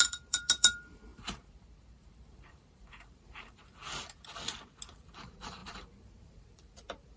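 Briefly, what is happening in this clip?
Quick runs of light clicks and clinks from painting tools handled at the desk, many with a short ringing note after them. Soft rustling follows.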